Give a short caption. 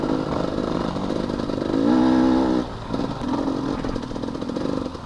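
Enduro dirt bike engine running on the trail, its revs climbing and dropping again and again as the throttle is worked. Knocks and rattles from the bike come through as it goes over rough ground.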